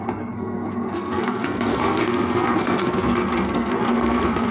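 Motor-driven metal meat grinder running steadily, with a dense crackling and crunching from about a second in as a pink bar of soap is fed in and crushed by the screw.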